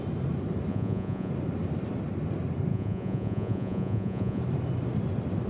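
Steady road and wind noise of a car driving at highway speed, heard from inside the car: a loud, even rush that sits mostly low.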